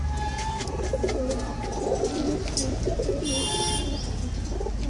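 Domestic pigeons cooing in a crowded loft, many birds overlapping in a continuous wavering coo, with a few sharp clicks.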